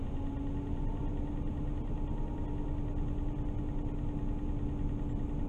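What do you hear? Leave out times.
MAN Lion's City CNG city bus idling at a standstill, heard inside the driver's cab: a steady low hum with a held tone over a low rumble.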